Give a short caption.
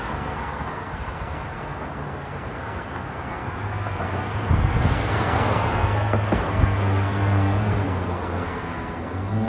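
City street traffic: cars passing by with steady tyre noise, two of them swelling louder as they go past.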